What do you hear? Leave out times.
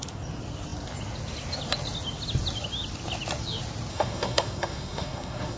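Birds calling faintly in the background with many short repeated calls. Over them come a few sharp clicks and taps as hands handle the pitching machine's plastic control box, its wires and a screwdriver.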